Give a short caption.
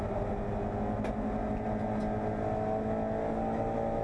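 Toyota 86 race car's flat-four boxer engine heard from inside the cabin under hard acceleration on track: its note climbs in several long pulls, each breaking off as the revs drop before climbing again.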